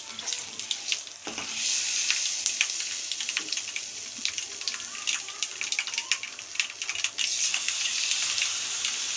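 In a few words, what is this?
frying food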